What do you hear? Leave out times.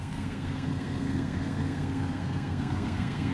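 Rice combine harvester's engine running steadily: a constant low drone.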